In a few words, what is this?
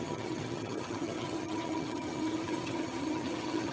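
destemmer-crusher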